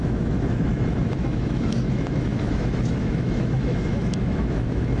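Steady, loud cabin noise of an MD-80 airliner in flight: a deep rumble of airflow and its tail-mounted Pratt & Whitney JT8D turbofans, with a faint thin whine above it.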